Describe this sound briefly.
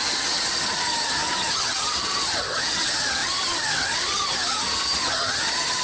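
3.5-inch cinewhoop FPV drone's motors and propellers whining, the pitch rising and falling constantly with the throttle as it manoeuvres.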